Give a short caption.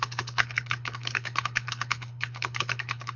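Typing on a computer keyboard.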